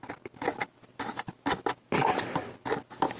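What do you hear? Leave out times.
Hands handling a DVD case in a cardboard slipcover, making irregular faint scratchy clicks and rubs as the grip shifts.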